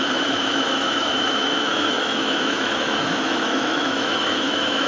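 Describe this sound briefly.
Small electric food processor running steadily with an even motor hum and a steady high whine, whipping garlic, egg white and lemon into an emulsion as oil is drizzled in.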